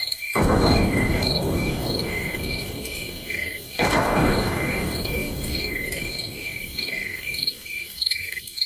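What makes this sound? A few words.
cricket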